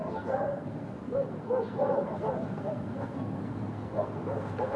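A dog barking over and over in short barks, a few to a second at times, with small gaps in between.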